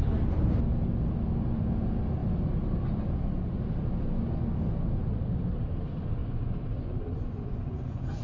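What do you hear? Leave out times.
Steady low rumble of a city bus heard from inside while it drives along, engine and road noise together.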